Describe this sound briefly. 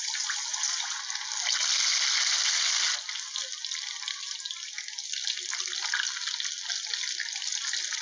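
Marinated chicken drumsticks deep-frying in hot oil: a steady sizzle full of crackles.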